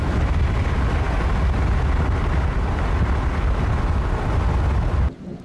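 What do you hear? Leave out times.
Loud wind rushing and buffeting on the microphone.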